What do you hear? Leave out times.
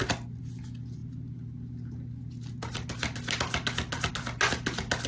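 A tarot deck being shuffled by hand.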